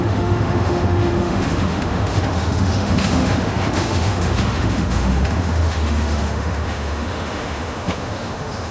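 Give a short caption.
Water spraying from a garden hose onto succulent leaves and soil, a steady spray throughout, with a small bird chirping now and then.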